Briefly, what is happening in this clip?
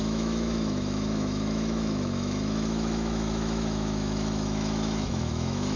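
Honda Civic four-cylinder engine catching under the starter and running on ether sprayed into the intake, its speed rising and falling unevenly as the spray comes and goes.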